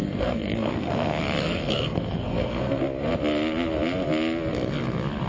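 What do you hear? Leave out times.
2012 Kawasaki KX250F four-stroke single-cylinder engine ridden hard on a motocross track, its pitch repeatedly climbing under throttle and dropping back as the rider shifts and rolls off.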